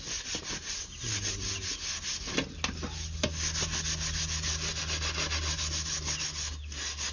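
A scouring pad scrubbed hard back and forth over the sooty, blackened underside of a metal frying pan, a quick, steady run of rasping strokes, scouring off burnt-on black crust.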